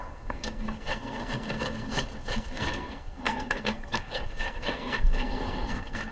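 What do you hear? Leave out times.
A 5 mm hex tool loosening the cap-head screws on an oil-free compressor's cylinder head. It makes a run of quick small metal clicks with rubbing, broken by a couple of short pauses.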